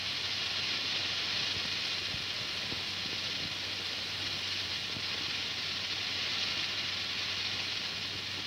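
Steady rushing aircraft noise over a constant low hum, as on an old film soundtrack, with the X-15 rocket plane sliding out on its landing skids.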